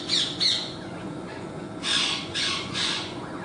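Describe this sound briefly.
Rose-ringed parakeet squawking: a quick run of five short falling calls.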